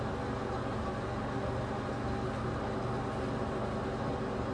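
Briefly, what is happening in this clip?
A steady machine hum with faint constant tones, unchanging throughout.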